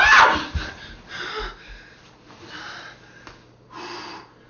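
A man gasps sharply and loudly in shock, then breathes in three shorter, breathy gasps a little over a second apart.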